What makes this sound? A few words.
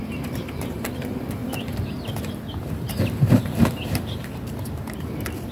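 chicken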